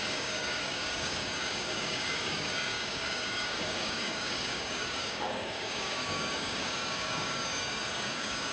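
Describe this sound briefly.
Agitator drive of a stainless steel process reactor running during a water trial: a steady mechanical running noise with several faint, even tones laid over it.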